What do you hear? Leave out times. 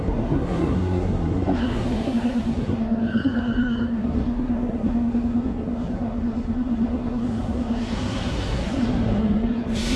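Kyiv metro train of Metrowagonmash 81-717/714-type cars pulling into an open-air station: wheels squeal in high whistling tones, and a steady motor whine falls in pitch as the train slows, with brief bursts of air hiss.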